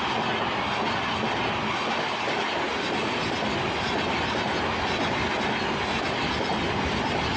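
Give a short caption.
Express-train passenger coaches passing close at about 86 km/h: a steady loud rush of rolling wheels with rapid clickety-clack over the rail joints.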